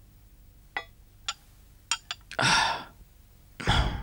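A man sighs heavily twice: a loud breathy exhale about two and a half seconds in and a second one near the end, after a few faint clicks.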